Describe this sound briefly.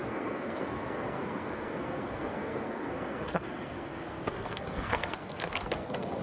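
Mountain stream water rushing steadily over rocks.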